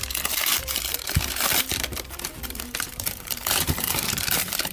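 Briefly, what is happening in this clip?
Foil wrapper of a 1991 Upper Deck basketball card pack being torn open and crumpled by hand.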